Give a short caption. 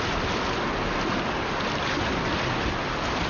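Rushing whitewater heard from a kayak running a narrow rock gorge: a steady wash of moving water, with wind buffeting the microphone.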